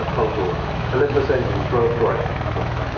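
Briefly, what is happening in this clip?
Avro Vulcan bomber's four Olympus turbojets at full power on the takeoff roll and climb-out: a continuous loud jet roar.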